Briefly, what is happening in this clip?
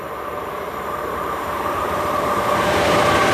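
Deutsche Bahn Class 101 electric locomotive hauling an Intercity train past.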